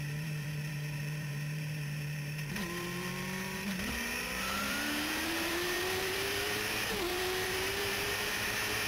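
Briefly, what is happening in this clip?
Suzuki GSX-R750 sportbike's inline-four engine running under the rider at a steady pitch.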